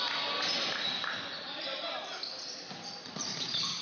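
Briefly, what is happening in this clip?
Basketball being dribbled on a hardwood gym floor during a game, with running players and indistinct voices from players and spectators, echoing in a large hall.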